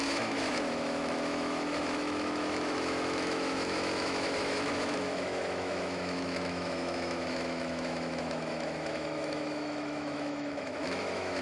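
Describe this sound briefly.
Onboard sound of a Formula Vee racing car's air-cooled Volkswagen flat-four engine running hard, very loud on the camera.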